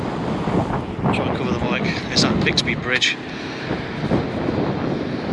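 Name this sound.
wind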